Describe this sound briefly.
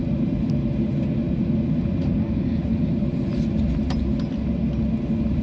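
Steady low rumble of a jet airliner heard from inside the cabin as it rolls out along the runway just after landing: engine noise and tyre rumble on the wet tarmac, with a couple of faint ticks.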